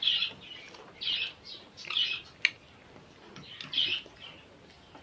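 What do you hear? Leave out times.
Eating sounds of rice and fish curry eaten by hand from a steel plate.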